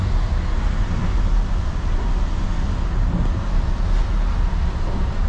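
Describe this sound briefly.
Steady low engine rumble and tyre noise of a Thaco coach bus cruising on a wet road, heard from inside the driver's cab.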